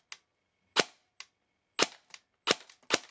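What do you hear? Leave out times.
Single shots from a battery-powered airsoft electric gun (AEG) fired one at a time through a chronograph, about seventeen sharp pops.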